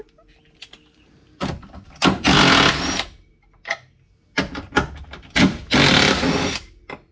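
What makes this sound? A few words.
power tool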